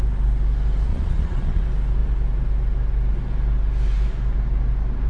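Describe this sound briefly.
Car being driven through city traffic: a steady low rumble of engine and road noise.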